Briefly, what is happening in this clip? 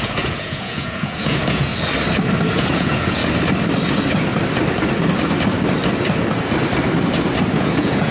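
Tobu 8000 series electric trains running on the line, a steady rumble with wheels clicking over the rail joints.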